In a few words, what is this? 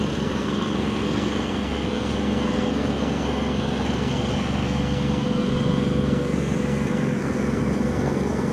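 engine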